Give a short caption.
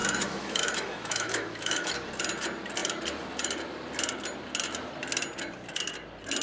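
Ratchet chain load binder being cranked to tighten a vehicle tie-down chain.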